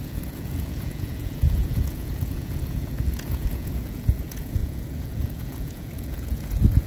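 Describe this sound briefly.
Rain falling on a river and sandy bank, a steady hiss.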